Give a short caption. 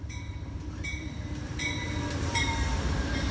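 Amtrak passenger train arriving at a station.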